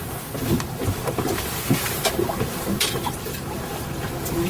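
Steady wash of water noise aboard a small fishing boat on open water, with a few sharp clicks or knocks about two and three seconds in.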